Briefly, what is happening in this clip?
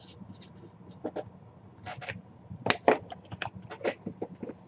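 Cardboard product boxes being handled on a table: scattered scrapes, taps and rustles.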